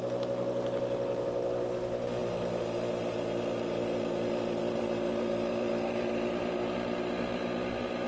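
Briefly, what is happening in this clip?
Vac-Star easyPRO vacuum sealer's pump motor running steadily, drawing the air out of a bag of steak.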